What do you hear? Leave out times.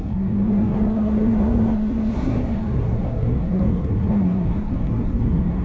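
Honda Civic FN2 Type-R's 2.0-litre i-VTEC four-cylinder, running a decat 4-2-1 header and custom muffler, heard from inside the cabin under hard acceleration.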